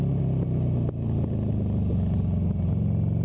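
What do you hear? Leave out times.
Buell XB12Scg's air-cooled V-twin engine running under load, heard close up from on the bike.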